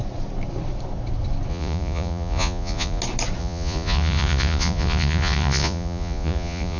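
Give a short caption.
Typing on a computer keyboard: irregular runs of key clicks.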